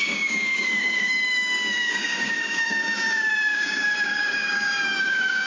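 Whistling firework burning in a shower of sparks: one long shrill whistle lasting about five seconds, sliding slowly down in pitch, starting and stopping abruptly.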